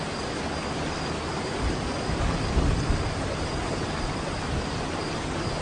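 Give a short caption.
Waterfall roar: a steady rush of falling water.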